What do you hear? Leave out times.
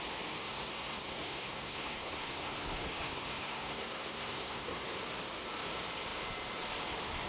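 Waterfall pouring down a rock face into a pool: a loud, steady, unbroken rush of falling water.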